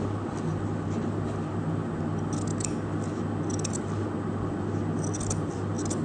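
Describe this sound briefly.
Large scissors cutting through a white sheet in irregular snips.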